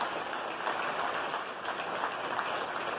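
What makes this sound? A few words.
crowd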